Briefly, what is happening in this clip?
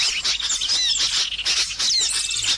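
Bird-lure recording of agitated, noisy sooty-headed bulbuls (kutilang) mixed with the chirps of small birds.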